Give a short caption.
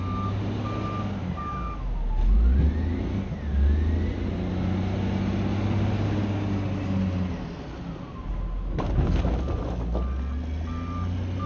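Cat 966G wheel loader's diesel engine running under load, revving up and down as it works.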